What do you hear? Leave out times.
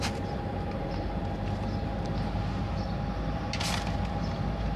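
Steady low rumble of urban background noise with a faint steady hum, broken by a few short sharp clicks.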